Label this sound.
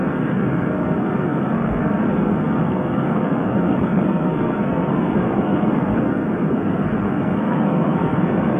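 paramotor engine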